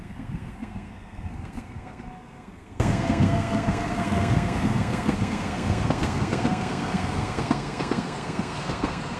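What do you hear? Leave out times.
Appenzeller Bahnen metre-gauge electric train running on its track, growing louder as it approaches.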